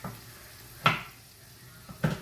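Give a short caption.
Kitchen tap water running briefly into the sink.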